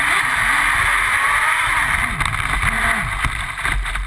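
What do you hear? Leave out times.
Radio-controlled speedboat running at speed, heard from a camera on its own deck: a steady rush of water and wind with a motor note that rises and falls as the throttle changes.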